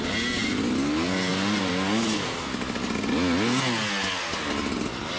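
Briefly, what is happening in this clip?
Enduro dirt bike engines idling and revving, their pitch rising and falling again and again, with people talking over them.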